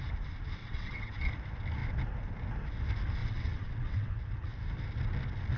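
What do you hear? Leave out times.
Wind buffeting the microphone: a steady, gusting low rumble with no clear pitch.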